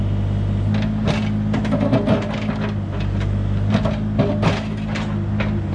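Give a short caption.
2021 Bobcat E32 mini excavator's diesel engine running steadily as its bucket pries stones out of an old stone retaining wall, with frequent sharp knocks and clacks of rock against rock and the steel bucket.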